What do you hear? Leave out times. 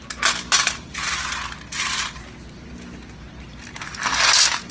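Small snail shells clinking and rattling inside a round metal tin as it is handled: a few sharp clicks, two short rattles.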